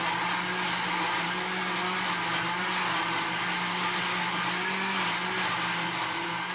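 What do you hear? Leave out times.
Electric jug blender grinding chillies, shallots, garlic and spices with a little water into a wet paste.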